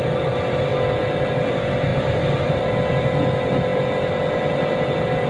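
Air compressor running steadily to feed a spray gun, a continuous motor hum with a strong steady tone over a hissing noise.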